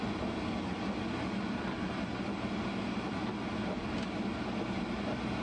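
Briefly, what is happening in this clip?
Honda CR-V's defroster blower running full blast: a steady rushing noise filling the cabin while the car drives.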